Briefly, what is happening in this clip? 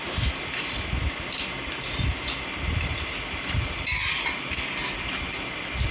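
Eating utensils clicking and clinking against a plate while eating, as a string of irregular separate clicks with soft low knocks between them.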